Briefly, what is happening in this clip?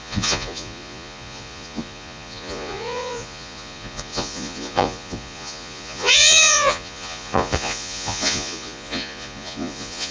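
Snow Bengal kitten meowing: about five short, high mews that rise and fall in pitch.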